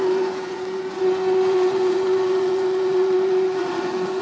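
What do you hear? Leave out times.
Breville immersion blender motor running with a steady whine while blending thick sauce in a stainless steel pot.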